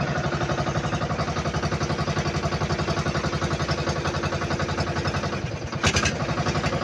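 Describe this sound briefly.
Small outrigger boat's engine running with a fast, steady chugging.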